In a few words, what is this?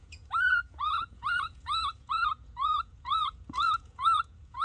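monkey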